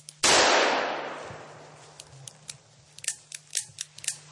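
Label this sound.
gunshot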